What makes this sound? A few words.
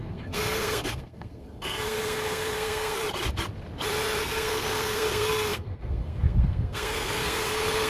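cordless drill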